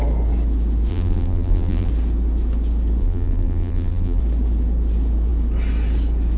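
Steady low rumble of storm-force wind buffeting a parked van, heard from inside the cabin. A brief rustle about six seconds in as a cap is handled.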